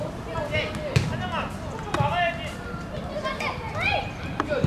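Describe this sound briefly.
Children's voices shouting and calling out on a football pitch, with several sharp thuds of the ball being kicked.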